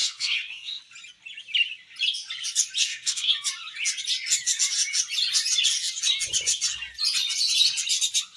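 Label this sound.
budgerigar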